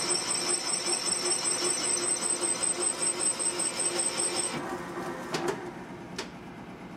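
Valve-seat cutter spinning and cutting metal as it takes an inside 70-degree cut on a newly installed hardened exhaust valve seat. It makes a high whine that pulses several times a second and stops about four and a half seconds in, followed by two light clicks.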